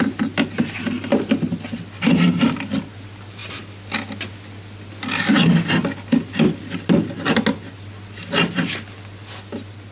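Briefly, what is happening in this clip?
Hands working on the speaker wiring inside the open case of a cassette/CD recorder during re-soldering, making irregular rubbing and scraping handling noises. The noises come scattered and uneven.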